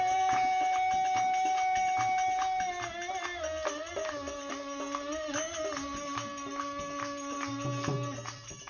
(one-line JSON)
{"title": "Pachmarhi, Madhya Pradesh, Inde - Hindus singing a pray", "date": "2015-10-18 17:03:00", "description": "In the end of afternoon, a group of men sings in a very small temple.", "latitude": "22.46", "longitude": "78.41", "altitude": "1098", "timezone": "Asia/Kolkata"}